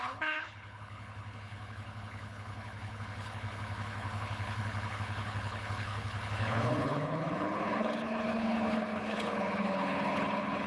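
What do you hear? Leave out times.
Heritage diesel locomotive approaching and passing under power with a rake of coaches. Its engine runs at a steady low note.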